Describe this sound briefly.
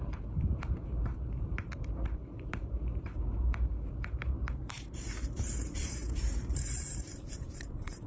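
Diamond-painting pen tapping resin drills onto the sticky canvas.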